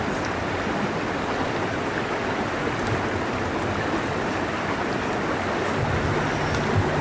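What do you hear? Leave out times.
Steady rush of a river's flowing water, an even, unbroken sound.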